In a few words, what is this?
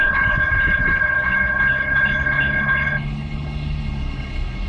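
crossing bell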